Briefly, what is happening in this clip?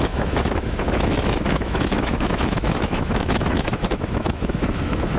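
Wind buffeting a microphone mounted outside on the cab roof of a moving tractor-trailer, over the low rumble of the truck's engine and tyres on the road.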